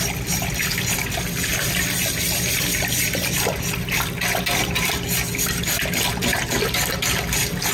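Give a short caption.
Ground-beef bolognese base in a pot, wet with freshly added milk and tomato paste, crackling and bubbling as it heats. The crackle starts thin.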